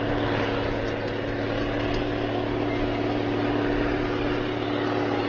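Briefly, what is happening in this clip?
Steiger Cougar ST280 tractor's six-cylinder diesel engine running steadily under load while pulling a mulch finisher through the soil.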